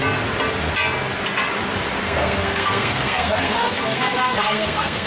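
Egg and oysters sizzling in hot oil on a wide flat pan, while steel tongs and a metal ladle scrape and clack against the pan, breaking up and turning the omelet. The sizzle is steady and the utensil clicks and scrapes come irregularly throughout.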